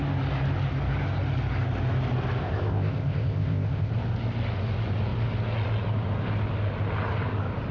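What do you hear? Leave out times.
A formation of Hawker Hurricane fighters flying past, their Rolls-Royce Merlin V12 piston engines giving a loud, steady drone.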